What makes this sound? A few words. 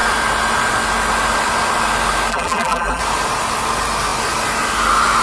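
hair dryer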